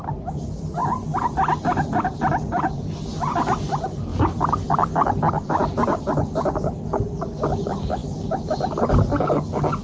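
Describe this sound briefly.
Teddy and Abyssinian guinea pigs chutting as they walk.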